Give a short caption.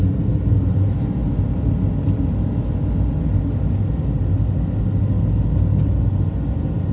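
Car engine and tyre-on-road rumble while driving up a winding mountain road.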